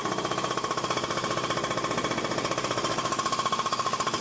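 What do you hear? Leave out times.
Small two-stroke engine of an X-1 pocket bike starting: a few short sputters.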